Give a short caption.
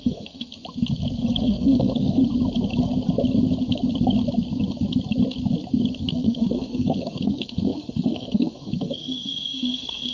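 Scuba diver's exhaled air bubbling out of a regulator underwater.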